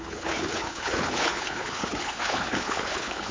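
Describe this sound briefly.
Legs wading fast through thigh-deep floodwater, sloshing and splashing with each stride.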